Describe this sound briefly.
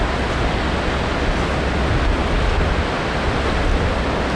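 Wind buffeting the microphone over the rush of a shallow, rocky river.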